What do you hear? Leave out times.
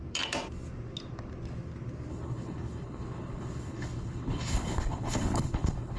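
Irregular metallic clicks, clinks and knocks of bicycle parts and tools being handled: a steel chainring and an Allen key striking against the e-bike frame and motor mount, some sharp and loud. A low steady hum runs underneath.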